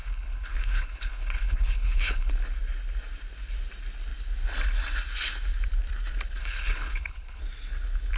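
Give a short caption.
Wind buffeting the microphone during a snowboard run, with the hiss and scrape of the board sliding over snow swelling and fading as the rider turns.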